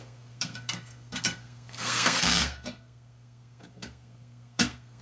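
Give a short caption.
Power drill-driver run in three short bursts.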